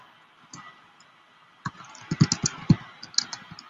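Computer keyboard typing: separate key clicks, a few scattered at first, then a quick run of keystrokes in the second half.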